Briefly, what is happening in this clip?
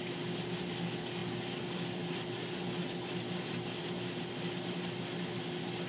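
Hobart commercial dishwasher running its wash cycle: a steady hum with one held tone over a hiss.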